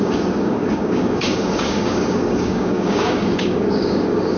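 A spoon clicking and scraping against a plastic bowl as saucy macaroni is stirred and scooped, a handful of separate sharp clicks over a steady background hum.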